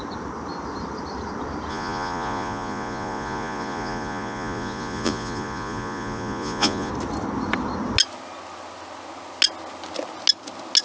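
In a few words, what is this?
kestrel chick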